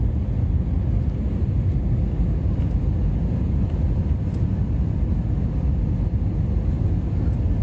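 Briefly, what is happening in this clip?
Steady, loud low rumble of airflow and engines inside the cabin of an Airbus A320-214 on approach to land, with a few faint ticks now and then.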